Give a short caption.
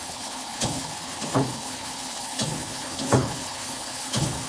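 Steady hum of a powered Miyano BND-34S3L CNC turning centre.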